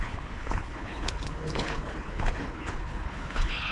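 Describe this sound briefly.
Footsteps on a forest track, a regular run of short crunching steps.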